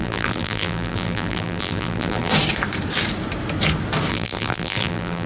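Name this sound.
slime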